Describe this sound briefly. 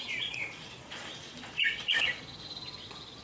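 Red-whiskered bulbuls singing: short warbled phrases repeated with pauses between them, mixed with sharp high chirps.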